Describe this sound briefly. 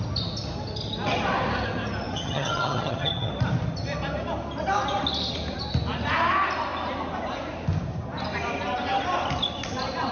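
Indoor volleyball play in a large, echoing gym: a volleyball being struck and hitting the floor several times, under continual shouting from players and spectators.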